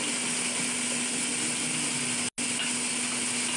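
Steady hiss and low hum, with one short metallic clink near the end from a tool on the car's front steering linkage during a manual toe adjustment. The sound drops out for a moment a little after halfway.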